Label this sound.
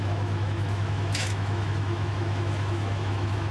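hum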